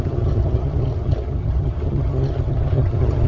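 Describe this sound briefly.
Steady rumble of wind buffeting the microphone of a camera on a moving bicycle.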